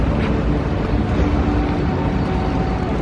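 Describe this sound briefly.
Steady outdoor rumble of fast-flowing floodwater and city traffic, with wind buffeting the microphone.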